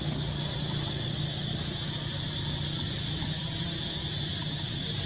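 Steady outdoor background drone: a low engine-like hum that eases off about three seconds in, under a steady high-pitched hiss.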